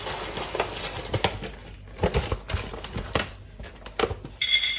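Cereal box and its packaging being handled: scattered rustling and crinkling with a few light knocks, growing denser near the end.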